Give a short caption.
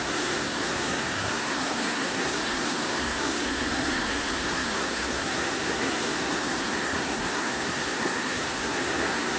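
Tiered outdoor fountain splashing steadily as water spills over its stone ledges into the pools below, with jets spouting at the top.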